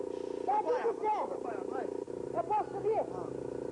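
Indistinct, unintelligible voices with swooping, arching pitch over a steady buzzing hum.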